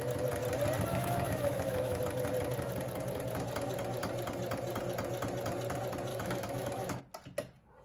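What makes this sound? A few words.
sewing machine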